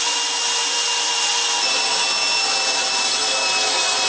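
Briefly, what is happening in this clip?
Electric drill with a step drill bit cutting a hole through a square steel tube. After a few clicks, the motor spins up with a rising whine and runs steadily.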